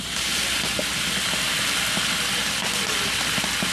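Raw rice pouring in a steady stream from a metal tray into a large metal pot of water: a continuous hiss, with scattered ticks of grains striking the pot.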